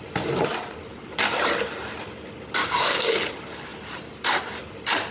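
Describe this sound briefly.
Steel hoe scraping and chopping through wet cement mix in a metal wheelbarrow tray: about six strokes at irregular intervals, the last two short and sharp.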